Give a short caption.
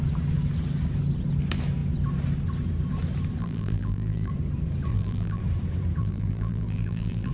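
Steady high-pitched insect chorus with a pulsing trill beneath it and scattered short bird chirps, over a steady low rumble.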